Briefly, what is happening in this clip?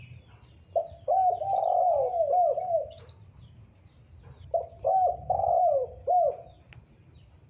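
Spotted doves cooing.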